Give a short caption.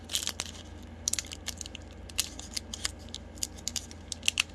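Foil wrapper of a Magic: The Gathering booster pack being crinkled and torn open by hand.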